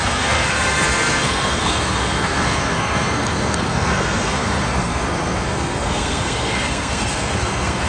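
Steady outdoor background noise, a continuous low rumble like road traffic, with no distinct events standing out.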